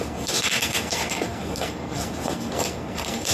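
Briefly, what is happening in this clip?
Parcel packaging handled and unwrapped by hand: crinkling and tearing in short, irregular bursts.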